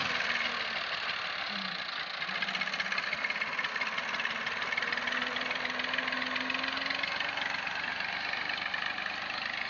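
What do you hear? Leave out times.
Massey Ferguson tractor's diesel engine running steadily as the tractor drives with a tine tiller mounted.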